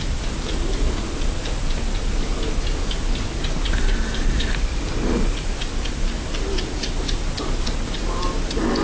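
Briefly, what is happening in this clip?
Kittens suckling at their mother cat.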